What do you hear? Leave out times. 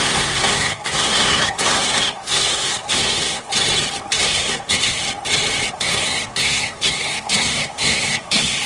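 Wood lathe running while a hand-held turning tool cuts into a spinning glued-up stack of wooden discs.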